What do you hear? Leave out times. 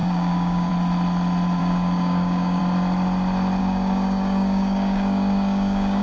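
Sport motorcycle engine pulling away through the gears.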